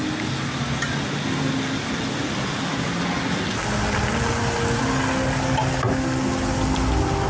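Tomato and sausage slices sizzling in a frying pan, a steady hiss. A faint tap about half a second in, and two sharp clinks about five and a half seconds in, the second the loudest, as egg mixture is poured from a glass jug.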